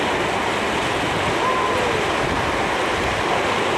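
Floodwater rushing in a steady, even wash of noise.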